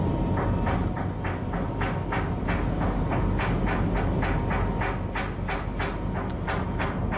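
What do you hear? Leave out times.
Steady heavy rumble of marine diesel engines from a harbour tug working close alongside a large warship, with a faint steady whine.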